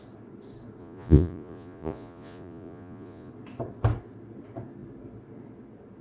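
Wild mushrooms being trimmed with a knife by hand: a few irregular soft knocks and taps, the loudest about a second in and two close together about three and a half seconds in.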